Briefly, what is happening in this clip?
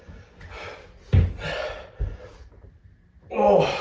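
A man breathing hard during back lunges with a twist.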